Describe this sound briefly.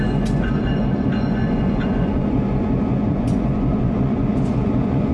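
EMD GP38 diesel locomotive idling steadily on a turning turntable.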